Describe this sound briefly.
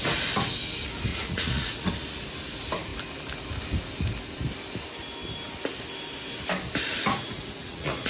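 Pneumatic valve-applicator press for coffee bags at work.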